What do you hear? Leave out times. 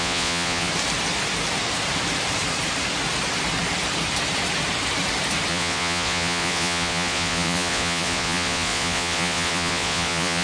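Steady rain falling, an even hiss that does not change, with a few faint scattered drop ticks.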